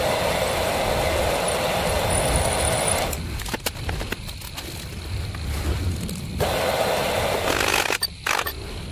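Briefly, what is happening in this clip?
A machine tool running with cutting noise, heard in several short stretches that change abruptly.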